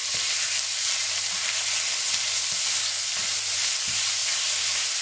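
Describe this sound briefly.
Sliced pork, onion, ginger and chili sizzling steadily in hot oil in a stainless steel wok, stirred continuously with a wooden spatula that scrapes and knocks lightly against the pan now and then.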